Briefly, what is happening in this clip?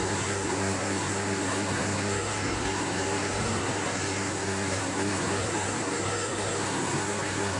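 Diesel engine of a Plasser Dynamic Tamping Express 09-3X track tamping machine running steadily as the machine creeps along the track: a constant low hum under an even mechanical hiss.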